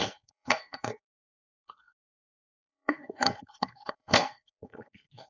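A person taking a drink of water: a few short clicks and rustles from handling the container in the first second, a near-silent gap of about two seconds, then a cluster of clicks and rustles as he drinks.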